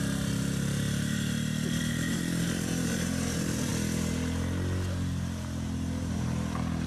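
A Can-Am Outlander 450 ATV's single-cylinder engine runs steadily under load, held at modest throttle because the engine is still in its break-in period, as it tows a delivery van out of mud. The van's own engine runs along with it.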